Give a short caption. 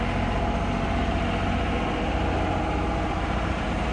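Kohler 30 kW diesel standby generator running steadily, with a deep engine hum.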